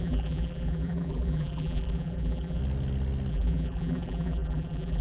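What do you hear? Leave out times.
An engine idling steadily at an even pitch, with no revving.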